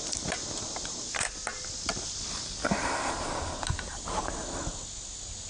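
Seneca Dragon Claw .50 caliber PCP air rifle being cocked and loaded by hand: a string of sharp clicks and clacks, the loudest pair about a second in, then shorter handling noises. A steady high buzz of insects runs underneath.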